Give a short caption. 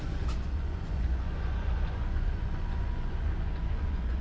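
Tractor-trailer's diesel engine running at low revs inside the cab while the rig reverses slowly.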